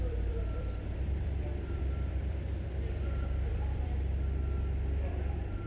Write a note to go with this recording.
Lidl construction site, Easter Road, 19th June 2018, recorded from my bedroom window